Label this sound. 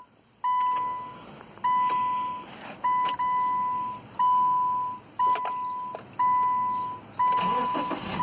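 car engine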